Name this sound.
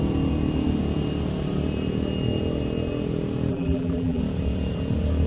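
bus engine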